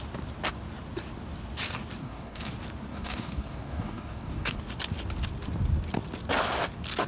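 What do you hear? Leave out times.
Footsteps on a dirt trail littered with dry leaves and twigs: irregular crunching and crackling as people and dog step through the leaf litter.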